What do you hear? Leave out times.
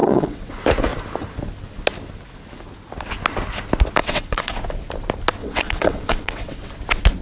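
Handling noise: irregular sharp clicks and knocks.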